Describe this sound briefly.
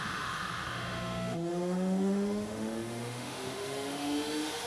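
Turbocharged Honda J35 V6 stroker engine in a 9th-generation Accord making a dyno pull.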